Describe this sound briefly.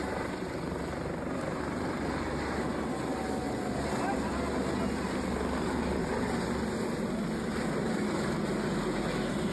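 A twin-engine helicopter with a fenestron tail lifts off and climbs away.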